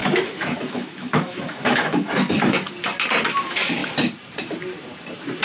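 Irregular metallic clanks and knocks of metal clamps and a steel bending strap as steamed wood is pulled round a wooden bending former and clamped in place, with a few louder knocks.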